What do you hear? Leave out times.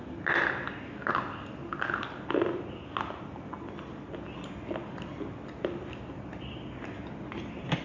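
Slate pencils clattering onto a plate as a box of them is tipped out.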